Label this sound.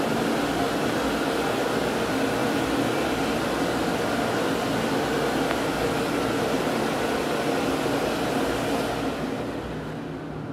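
hand dryer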